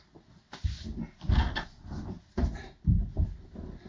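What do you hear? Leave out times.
A body thudding and sliding on a bare wooden floor, with the rustle of a heavy cotton judo gi, during a ground mobility drill: the legs are thrown from side to side and the body rolls over the shoulders. The dull knocks come in irregular clusters.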